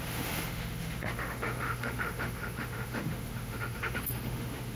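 Shepherd puppy panting in quick, even breaths, about five a second, starting about a second in and fading after about four seconds.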